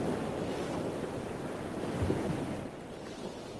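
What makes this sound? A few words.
ocean waves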